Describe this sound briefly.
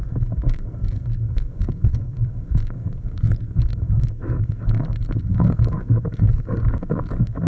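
Wind buffeting the microphone of a camera mounted on a planing windsurf rig, with many irregular taps and patters of spray and water hitting the camera housing as the board crosses choppy water.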